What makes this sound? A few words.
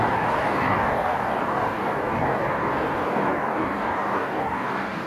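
road traffic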